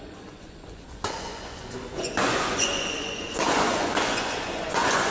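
Badminton rackets striking a shuttlecock in a fast rally: about six sharp smacks, under a second apart, starting a little over a second in and echoing in a large hall. A short high squeak comes about midway.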